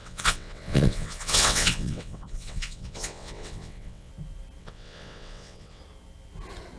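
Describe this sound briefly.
Foil wrapper of a trading-card pack being torn open and crinkled by hand.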